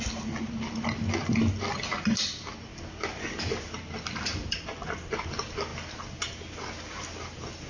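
Close-up chewing of a mouthful of esquites (buttered corn kernels), with many small wet mouth clicks and smacks. There are sharper clicks right at the start and about two seconds in.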